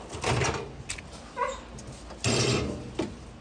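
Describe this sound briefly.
Microwave oven being loaded and started: sharp clacks of its door and a few rustling handling noises.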